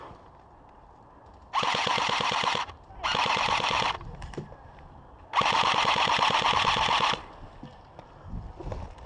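Airsoft electric gun firing on full auto: three rapid bursts of about a dozen shots a second, the last and longest nearly two seconds.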